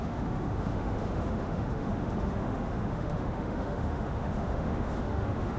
Nihonbashi - Thunder Upon the Bridge
“Just as the city prospers, one hears the feet of people and horses beating like thunder upon the bridge.” – Miura Joshin
We tend to assume that urban soundscapes have gotten louder over time, which makes the area of Nihonbashi an interesting case study that demonstrates how this may not always be the case: The bridge of Nihonbashi has historically been described as unbearably noisy, but today is actually one of the quieter urban areas that I visited along the Tōkaidō, despite its continued role as the official literal centre of Tōkyō. Modern shoes make a much softer and duller sound than the wooden sandals that were popular in Miura Joshin’s time, and horses are obviously far less common. What’s more, the bridge itself is no longer wooden but is instead made of a sturdier and much less resonant stone material. However, a thunderous sound does pervade to this day: that of the constant drone of traffic which I would find hardly ever ceased during the 500+km journey that lay before me.
Tōkyō-to, Japan, 10 March 2015